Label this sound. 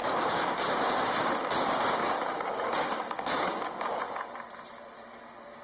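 pistol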